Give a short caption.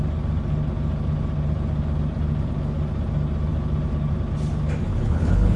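Scania N94UB bus's nine-litre five-cylinder diesel idling steadily, heard from inside the saloon.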